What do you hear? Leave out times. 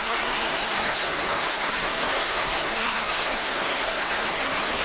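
Small waterfall cascading over rock ledges into a pool.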